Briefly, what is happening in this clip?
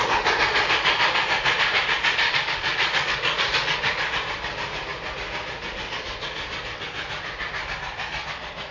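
Southern Pacific No. 18, a 3-ft narrow-gauge oil-burning 4-6-0 steam locomotive, hauling a train of passenger coaches: steady steam exhaust and hiss with the wheels clacking over the rail joints.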